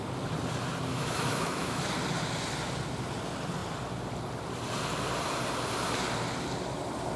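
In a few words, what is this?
waves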